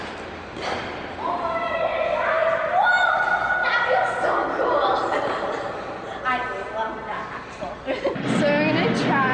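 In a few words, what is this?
ice skate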